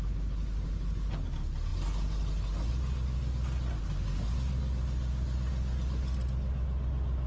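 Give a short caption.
Off-road wrecker's engine running at low revs while towing a rock buggy on its hook, the pitch shifting up and down now and then.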